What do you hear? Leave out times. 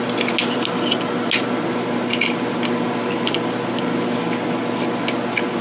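Plastic action-figure parts being handled and snapped into place while a Transformers figure is transformed: a scattering of short clicks and taps.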